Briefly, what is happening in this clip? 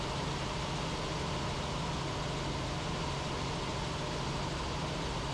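Helicopter engine and rotors running with a steady, loud drone made of a deep hum and several constant higher tones, unchanging throughout.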